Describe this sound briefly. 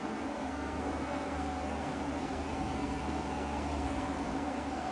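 Cooling fan and small water pump of a home-built Peltier water-cooled air conditioner running: a steady whirring hum with a steady low tone.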